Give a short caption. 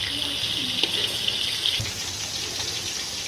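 Besan-coated fish pieces deep-frying in hot oil in a karahi.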